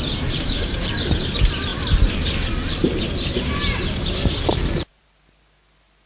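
Outdoor ambience of many small birds chirping and whistling, over a low background rumble; it cuts off abruptly about five seconds in.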